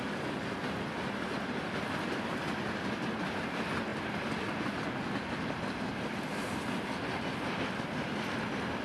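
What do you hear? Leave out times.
Freight train rolling past, a steady noise of its wagons running on the rails.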